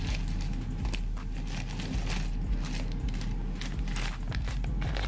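Plastic candy bag (Airhead Bites) crinkling and crackling as it is handled and tipped out, with many short sharp crackles throughout.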